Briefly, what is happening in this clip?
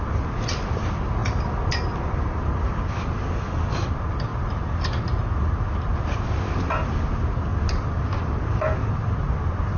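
Scattered light clicks and ticks of hands and fittings working a motorcycle's clutch cable adjuster, about a dozen in all, over a steady low background hum.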